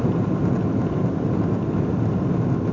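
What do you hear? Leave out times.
Steady cabin rumble of a Boeing 777-200ER rolling on the ground: its Rolls-Royce Trent engines running and its wheels rumbling over the pavement, heard from inside the cabin over the wing, with a faint steady hum.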